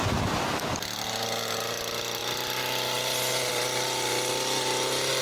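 Wind buffeting the microphone, then, about a second in, a petrol strimmer's small engine idling steadily at one even pitch.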